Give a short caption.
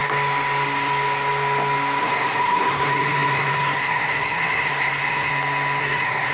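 Cooling fan of a 5.5 W blue diode laser module running steadily with the laser switched on.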